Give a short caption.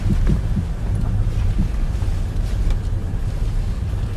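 Car interior while driving slowly over an unpaved gravel yard: a steady low rumble of engine and tyres, with a few short sharp clicks and knocks from stones and bumps.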